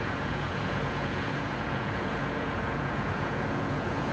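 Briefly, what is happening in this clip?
Narrow-gauge diesel locomotive 199 051 with its engine running steadily as it hauls a short freight train slowly past.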